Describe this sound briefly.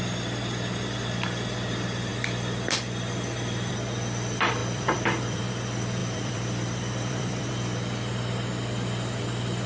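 Steady low hum of a rolled-ice-cream machine's refrigerated cold plate running.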